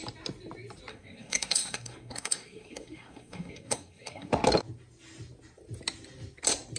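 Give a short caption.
Steel gears and shift forks of a Mitsubishi 6DCT470 twin-clutch transmission being handled and seated by hand. They make irregular light metallic clicks and clinks, with a few louder knocks.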